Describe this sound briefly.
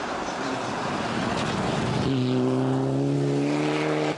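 Rally cars passing at speed on a gravel stage, engines revving high and dropping back as they change gear and brake, with tyre and gravel noise. Several separate passes follow one another, each cut off abruptly.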